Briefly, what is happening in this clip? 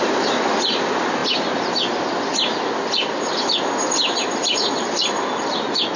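Small birds chirping in rapid, continual runs of short high notes, over a steady distant city hum.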